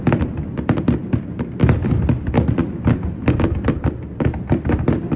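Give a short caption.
Fireworks display: aerial shells bursting in quick succession, a dense, continuous barrage of bangs and crackle.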